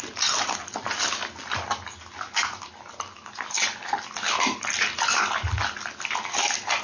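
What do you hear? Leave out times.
Pit bull chewing raw duck head close to the microphone.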